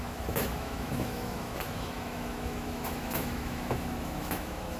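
Scattered sharp clicks and light knocks, about five in all and irregularly spaced, over a faint steady hum in a bare room.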